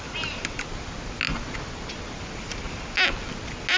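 Pliers working a nail out of a car tyre's tread: two short scraping sounds, then just before the end the nail comes free and air starts hissing loudly out of the puncture.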